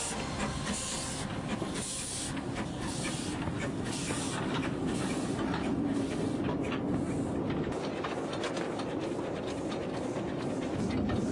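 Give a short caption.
Henschel narrow-gauge steam locomotive getting under way.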